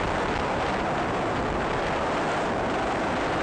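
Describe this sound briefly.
Go-kart engine running at speed as the kart laps the track, heard from the onboard camera, mixed with wind rushing over the microphone; loud and steady throughout.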